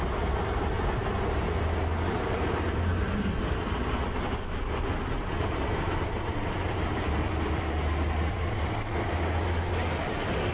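Heavy truck engine running steadily, a continuous low rumble that swells and eases.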